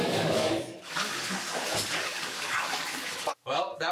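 Live punk rock band (guitars, drums, vocals) playing loudly, breaking off just under a second in. A couple of seconds of noisy sound with scattered voices follow, then a brief gap and a man starts speaking near the end.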